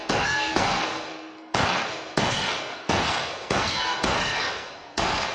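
A string of about nine gunshots at an irregular pace, fired at steel plate targets; the steel rings out with a clang after the hits.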